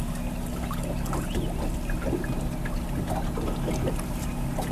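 Water lapping and trickling against a fishing boat's hull while its outboard motor hums steadily at trolling speed, with one brief louder knock about a second in.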